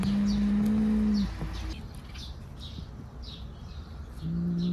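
Two long, low, steady tones, the first lasting about a second and a half at the start and the second starting near the end, with small birds chirping throughout.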